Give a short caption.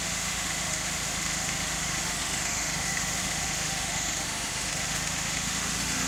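Small compact tractor's engine running under load as it pulls a plough through stubble, growing steadily louder as it comes closer.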